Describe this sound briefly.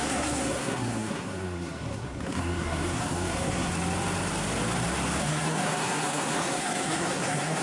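Kubota tractor's diesel engine running under load while pulling a rotary tiller through paddy mud.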